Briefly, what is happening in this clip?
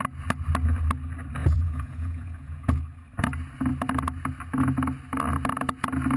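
Water rushing and splashing along the hull of a Farr 40 racing yacht under sail, with a low rumble and scattered knocks.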